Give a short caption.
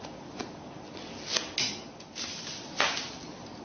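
A cat at play making a run of short scuffing, rustling noises.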